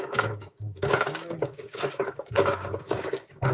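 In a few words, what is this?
ice cubes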